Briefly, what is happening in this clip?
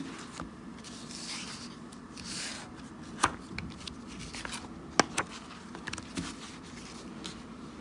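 Small items being handled and set down on a desk.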